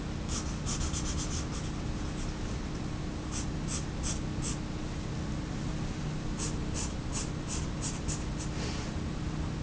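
Pen scratching on paper, drawing quick short strokes in three runs: about seven strokes near the start, four around the middle, and about eight more later on.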